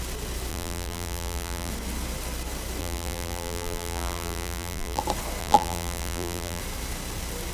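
Steady low hum and hiss of a church sound system with an open microphone, broken by two small sharp taps about five and six seconds in, the second louder, as the preacher handles his Bible at the wooden pulpit.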